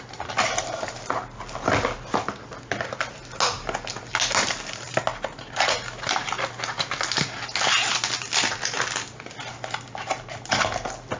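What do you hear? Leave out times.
Plastic wrapping on a trading-card hobby box and its packs crinkling and tearing as it is opened by hand, with scattered sharp crackles and rustles and cardboard handling.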